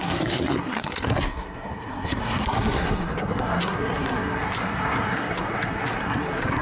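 Close handling of gear in a fishing bag: a cluster of loud bumps and rustles in the first second and a half, then light crinkling and clicking over a steady low rumble.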